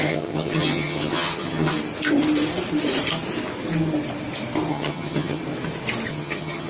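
Close-miked eating sounds: wet lip smacks and mouth clicks while chewing food eaten by hand, coming irregularly every half second or so.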